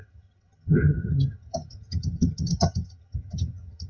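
Typing on a computer keyboard: a quick run of keystrokes that starts about one and a half seconds in and goes on nearly to the end.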